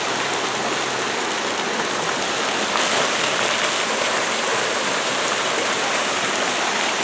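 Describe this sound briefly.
Water-playground features pouring and splashing.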